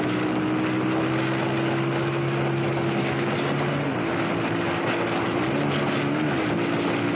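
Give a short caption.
Motorcycle engine running under way, its note creeping up in pitch as it gathers speed, with wind rushing over the microphone.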